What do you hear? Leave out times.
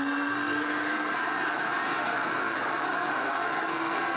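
Hoover Concept One U333 upright vacuum cleaner running on carpet with its transmission freshly rebuilt.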